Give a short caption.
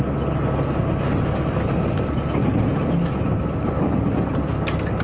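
Steady running noise inside a DR3000 diesel railcar under way: a low engine drone under the rumble of wheels on rail.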